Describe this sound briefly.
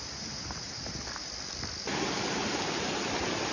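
Steady outdoor hiss with a few faint clicks.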